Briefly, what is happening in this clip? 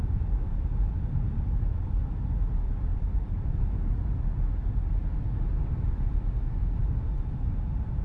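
Steady low rumble of road, tyre and engine noise inside the cabin of a 2017 Buick LaCrosse cruising along a road.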